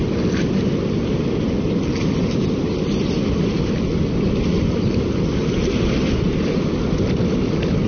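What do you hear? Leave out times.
High floodwater rushing steadily through a weir's sluice gate: a deep, even rushing noise with no break.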